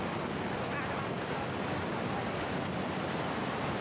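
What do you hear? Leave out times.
Steady, loud rush of wind buffeting a phone's microphone while riding on a motorcycle.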